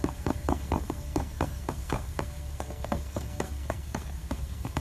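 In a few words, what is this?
doll footsteps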